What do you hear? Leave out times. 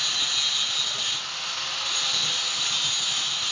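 Steady hiss of background noise, with a faint low hum that comes and goes.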